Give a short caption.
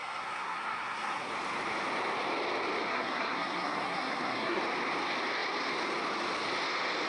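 Jet engines of a Boeing 737 airliner running during its landing roll-out just after touchdown.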